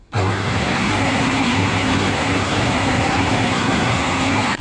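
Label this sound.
food processor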